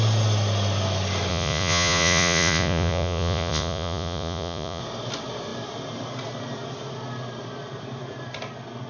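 Centrifugal juicer's motor spinning down after being switched off: its hum falls steadily in pitch and fades over about five seconds. There is a short rush of noise about one and a half seconds in, and a few light clicks later on.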